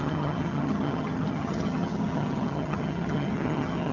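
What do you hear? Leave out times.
Steady low rumble of background noise, even throughout.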